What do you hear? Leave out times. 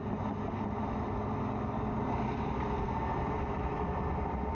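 T-72 tank's V12 diesel engine running steadily, heard from on the tank.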